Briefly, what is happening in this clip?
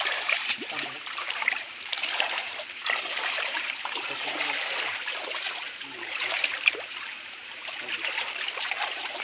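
Shallow stream water splashing and sloshing in irregular steps as people wade through it, over the steady trickle of the flowing stream.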